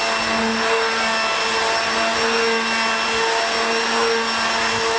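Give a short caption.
Electric random orbital sander running steadily with a constant motor hum while sanding down the epoxy filler on a fibreglass rudder.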